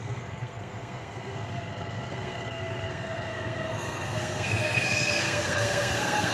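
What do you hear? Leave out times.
A Trenord TAF double-deck electric train pulling into an underground platform: a rumble of wheels on rail grows steadily louder as it nears. Over it come high squealing tones that sink slightly in pitch as the train slows for its stop.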